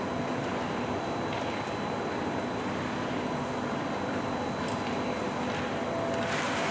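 Steady hum of an indoor ski hall's ventilation and cooling plant, with a few faint steady tones in it. Near the end, a louder hiss of ski edges scraping the snow as a slalom skier carves past close by.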